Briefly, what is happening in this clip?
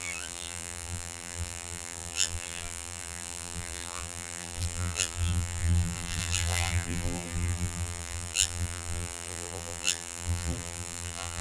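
Outdoor wildlife ambience: wild birds giving short, scattered chirps and calls over a steady high hiss, with irregular low rumbles.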